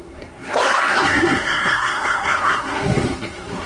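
A man breaking into hard laughter: a sudden loud burst under a second in, tailing off over the next two seconds.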